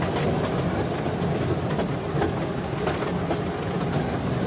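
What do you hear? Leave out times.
Small tourist train running along the track, with a low engine rumble and wheels clicking over the rails.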